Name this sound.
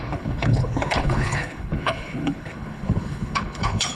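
tool handling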